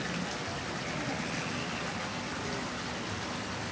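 Steady rush of water pouring from a pipe into a pool.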